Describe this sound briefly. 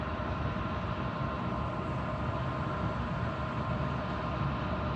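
Gas furnace running: burners firing with a steady rumble while the inducer (combustion) blower and main blower run, several steady whining tones over it. The burner flames are rolling back in the burner box instead of drawing into the heat exchanger tubes, which the owner takes for a blocked or holed heat exchanger.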